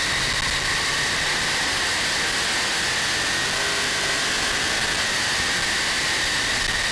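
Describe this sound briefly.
Big-block Chevrolet V8 of a dirt modified race car running hard at racing speed, heard from the in-car camera: a loud, steady engine noise.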